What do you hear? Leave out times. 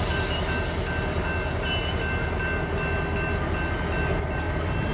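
BNSF diesel locomotive rumbling past slowly as it hauls loaded scrap gondolas.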